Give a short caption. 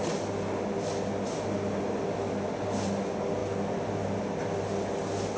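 Primus FX105 commercial washing machine tumbling a duvet in its final rinse: a steady motor hum that pulses in level, with water sloshing and splashing in the drum.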